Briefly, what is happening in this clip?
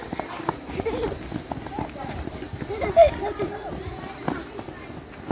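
Children running about on dry ground in a chasing game, footsteps scattered with short children's shouts and calls.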